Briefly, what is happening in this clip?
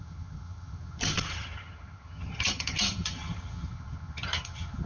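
Sharp clicks and knocks of a bolt-action rifle being handled at a wooden shooting bench.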